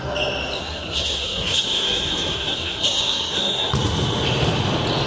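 Futsal game on an indoor court: players' shoes squeaking on the hard floor several times and the ball struck once with a sharp knock about four seconds in, echoing in the large hall.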